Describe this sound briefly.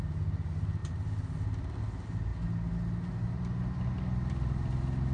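Bus's Detroit Diesel engine running under way, heard from inside the cab: a steady low drone whose note shifts a few times.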